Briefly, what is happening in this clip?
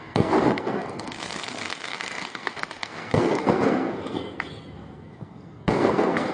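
Fireworks and firecrackers going off.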